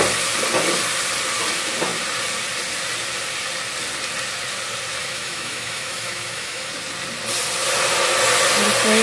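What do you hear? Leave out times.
Vegetables and spice powder sizzling as they fry in a pressure cooker.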